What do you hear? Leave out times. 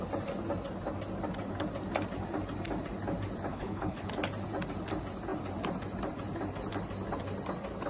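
Chewing gum wrapping machine running at production speed: a steady, dense mechanical clatter of rapid clicks that does not let up.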